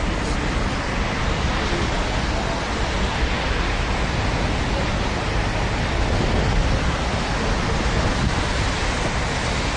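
Jet airliner's engines at takeoff power: a steady, loud, broad rushing noise with a heavy low rumble. Wind noise on the microphone is mixed in.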